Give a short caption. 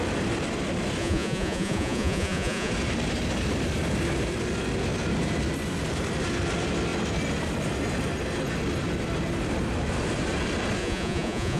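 Freight cars of a Norfolk Southern mixed freight train rolling steadily past close by: a continuous rumble and clatter of steel wheels on rail.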